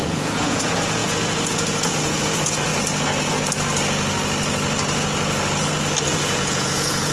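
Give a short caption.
JCB backhoe loader's diesel engine running steadily while its excavator arm digs silt out of a drain.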